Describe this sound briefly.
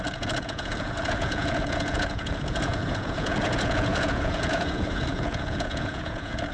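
Mountain bike being ridden along a rough trail: a continuous loud rush of tyre and trail noise with frequent knocks and rattles, over a steady grinding drone from the disc brakes, grit grinding away at the brake pads and discs and wearing the pads down.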